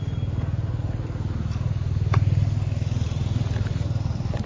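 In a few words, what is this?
vehicle engine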